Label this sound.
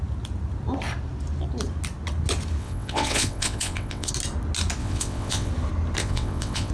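plastic wrapper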